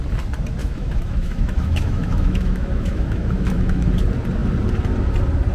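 Footsteps on a concrete street, about two steps a second, over a steady low rumble.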